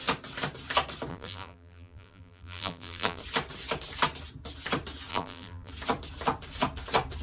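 A deck of tarot cards being shuffled by hand: a quick, uneven run of light card flicks and slaps, breaking off for about a second one and a half seconds in, then starting again.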